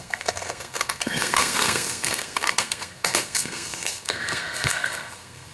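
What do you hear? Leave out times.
Scissors snipping through strips of card stock as the overhanging scrap ends are trimmed off the edges of a card panel, with paper rustling as the card is turned. The cutting comes in two spells.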